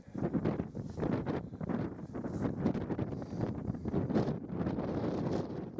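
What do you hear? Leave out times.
Strong, gusty wind buffeting the camera's microphone. It makes a continuous low rumble that keeps swelling and dropping.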